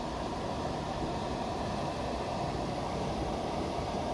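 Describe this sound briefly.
Steady machine noise: an even rushing drone with a constant hum, with no change in level.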